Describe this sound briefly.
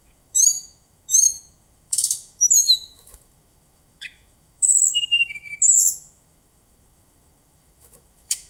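Brown-chested jungle flycatcher (SRDC) singing: bursts of high, varied whistles, fast trills, rising and falling glides and sharp chips, separated by short pauses.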